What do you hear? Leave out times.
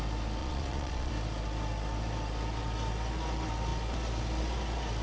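Small tractor's engine running steadily while driving, a low drone with a faint steady whine above it.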